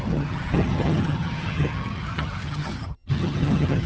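Wind buffeting the microphone of a camera worn high up in a palm tree: a steady low rumble, with faint voices in the background. The sound cuts out for an instant just after three seconds in.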